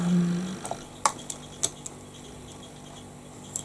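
A short hummed note from a woman's voice, then a few faint, sharp clicks and taps as makeup brushes are picked up and handled.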